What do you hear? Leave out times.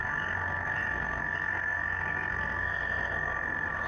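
A chorus of frogs trilling: several long, steady, high trills overlapping.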